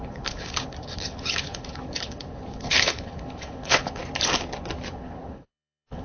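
Foil wrapper of a hockey card pack being torn open by hand: a run of short crinkling rips, the loudest about two and a half seconds in and another a second later.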